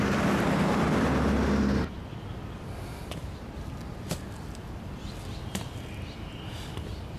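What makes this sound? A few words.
traffic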